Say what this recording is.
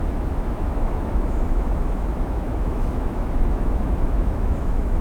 Soundscapes > Nature
Redwoods Ambience with Birds and Distant Ocean Waves Crashing
Ambient Environment with birds, insects, and distant ocean waves crashing recorded in the redwoods coast of northern california recorded on a Tascam D-05 field recorder
Environment, Canyon, River